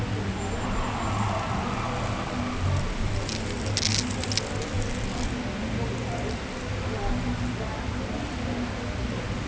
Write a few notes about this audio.
Late night recording before a storm, wind blowing leaves around in front of Firstsite Art Gallery, Colchester.